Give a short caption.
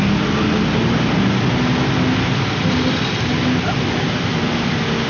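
A vehicle driving on a rain-soaked road in heavy rain: a steady rush of rain and tyre spray over a low engine hum.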